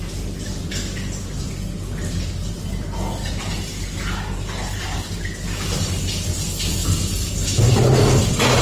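Tap water running into a kitchen sink while dishes are washed, with light clatter. Near the end there is a louder stretch and one sharp knock.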